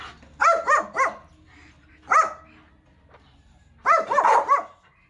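American bully dog barking in short, sharp barks: three in quick succession, a single bark a little later, then a quick run of several near the end, barking up at the ball its owner holds.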